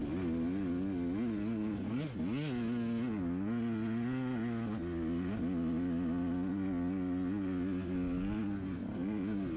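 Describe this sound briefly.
Off-road dirt bike engine running hard under constantly changing throttle.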